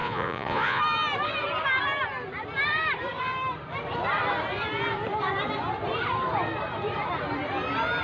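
A crowd of children's voices shouting and calling out together, many overlapping.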